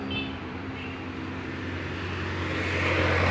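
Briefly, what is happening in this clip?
Road traffic close by: motor vehicles passing one after another in swells.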